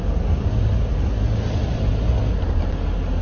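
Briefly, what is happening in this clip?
Car driving slowly along a paved road, heard from inside the cabin: a steady low rumble of engine and tyre noise.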